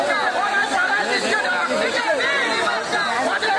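Several people talking at once, with loud overlapping voices of a crowd and no words standing out.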